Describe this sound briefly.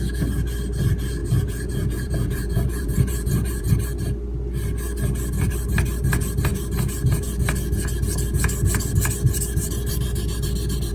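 A CPM 3V steel knife blade being stroked rapidly back and forth on a Shapton Pro whetstone, a steady gritty scraping.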